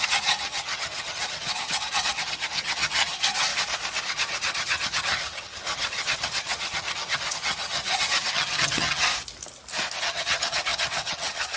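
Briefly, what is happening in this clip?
Bristle wheel brush scrubbing the soapy alloy wheel of a Porsche 986 Boxster in quick back-and-forth strokes, with brief breaks a few times.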